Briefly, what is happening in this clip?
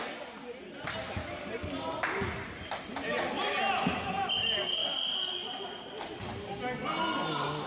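Basketball being dribbled on a gym floor amid spectators' talk and shouts during a youth game.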